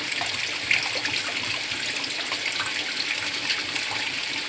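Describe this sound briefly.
Water running and splashing steadily into a koi pond.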